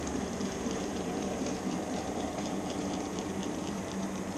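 N-scale model freight train running past on the track: a steady low hum with faint, rapid light clicking from the wheels over the rails.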